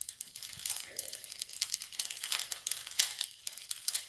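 Clear plastic cover film being peeled back from the sticky surface of a diamond painting canvas, crinkling and crackling irregularly, busier from about a second in.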